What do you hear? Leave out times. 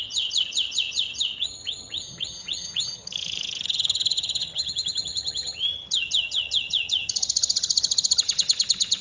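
Canary singing continuously.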